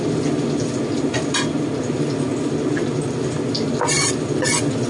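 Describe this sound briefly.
Metal spatula scraping and clacking against a stone-coated wok while eggplant stir-fries, with a dozen or so sharp, irregular strikes over a steady sizzle of frying.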